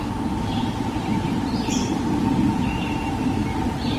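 Woodland ambience: short, scattered bird chirps about once a second over a steady low rumble and a faint steady hum.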